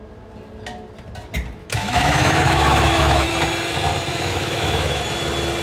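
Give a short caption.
A few clicks and knocks.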